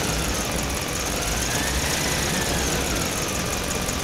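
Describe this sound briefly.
Small electric gear motors of a homemade four-wheel-drive toy car whining faintly as it drives over rough asphalt, the pitch slowly rising and falling.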